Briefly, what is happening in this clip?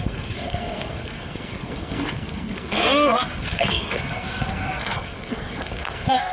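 Sheep bleating from the grazing flock: several calls.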